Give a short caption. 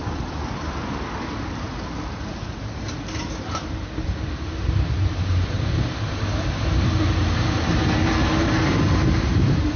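Town street ambience: road traffic going by.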